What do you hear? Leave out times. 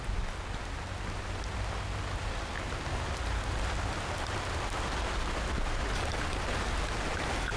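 Rain falling in a steady, even hiss that grows slowly louder.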